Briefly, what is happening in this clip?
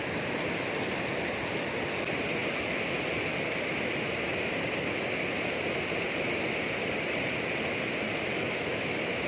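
Steady rush of a lake's overflow water churning fast down a concrete channel, running high after rain.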